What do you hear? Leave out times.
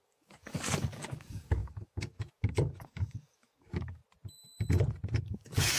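Cordless drill/driver with a socket adapter spinning out the self-tapping screws of a car's inner door trim panel, running in several short bursts with clicks and knocks of handling between them.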